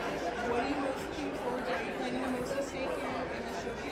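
Speech: a conversational voice close to the microphone over the chatter of a crowd in a large, busy hall.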